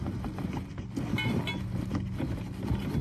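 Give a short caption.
Cardboard box scraping and sliding across a plastic folding table as a wrapped cargo rack is pulled out of it, with rustling of paper and plastic wrapping and a few knocks.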